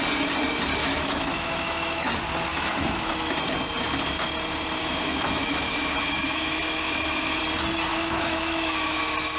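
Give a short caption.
Automated side-loader garbage truck pulling up and working at the curb.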